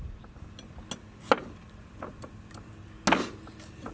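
Scattered sharp knocks of a cleaver striking a fresh bamboo shoot on a wooden chopping board: a few light taps, then a louder knock about three seconds in.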